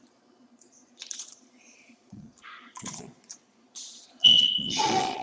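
Hands picking at fried turkey in a plastic bowl, with scattered light clicks and rustles. About four and a half seconds in comes a louder noise lasting about a second as a small plastic sauce packet is torn open.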